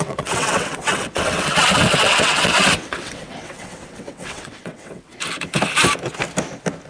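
Cordless drill running for about three seconds as it backs out a front hood screw on a plastic snowmobile hood. It is followed by a few light clicks and knocks of tool handling.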